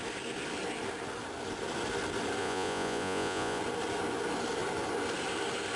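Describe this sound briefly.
Hago siphon-nozzle oil burner firing.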